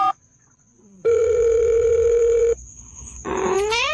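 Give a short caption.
Telephone keypad tones, about ten short beeps at a steady pace.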